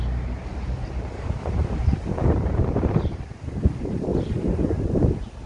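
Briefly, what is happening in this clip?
Outdoor street ambience: wind buffeting the microphone over a steady low rumble.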